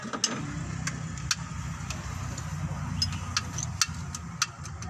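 Mitsubishi Canter 125's diesel engine running, stepping up in level right at the start with a sharp click and then running steadily, with scattered sharp ticks over it. The engine is being set up at its injection pump because it would not hold an idle and kept stalling.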